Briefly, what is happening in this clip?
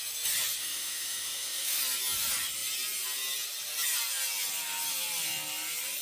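Angle grinder with a cut-off wheel cutting through the van's steel floor. The motor's pitch dips and rises over and over as the wheel is pressed into the metal and eased off.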